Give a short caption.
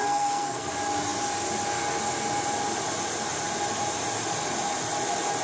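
Hair dryer running steadily, a constant whirring hiss with a thin whine.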